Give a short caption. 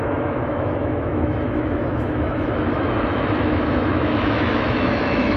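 Antonov An-225 Mriya's six turbofan engines on landing approach, the jet noise growing steadily louder as the aircraft nears and comes low overhead, with a steady low hum beneath it.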